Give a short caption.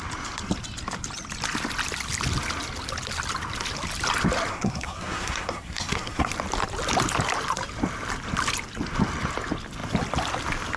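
Shallow marsh water sloshing and splashing, with many small irregular knocks and clicks, as decoys on a Motion Ducks rig are worked through the water.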